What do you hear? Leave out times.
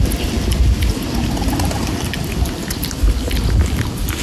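A dog crunching dry kibble: irregular crisp crunches and clicks as it chews, with a few low muffled thumps now and then.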